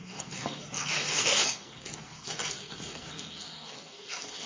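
Crepe paper rustling and crinkling as a strip is wound tightly around a wire stem, in soft, uneven rustles, the loudest about one and a half seconds in.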